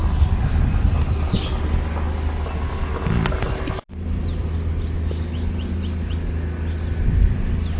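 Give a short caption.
Small birds calling with many short, high, downward-sweeping chirps, over a steady low rumble of outdoor background noise.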